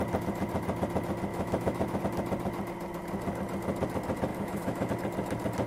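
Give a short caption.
Computerized domestic sewing machine stitching a straight line at a steady speed. The needle strokes come in a fast, even rhythm over a steady motor whine.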